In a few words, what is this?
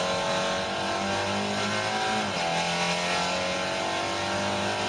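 race car engine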